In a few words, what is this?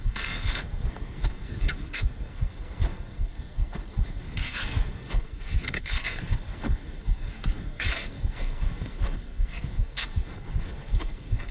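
footsteps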